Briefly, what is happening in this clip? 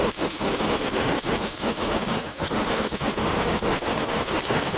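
Keys and small metal gear jangling and clinking steadily, close to a police body camera's microphone.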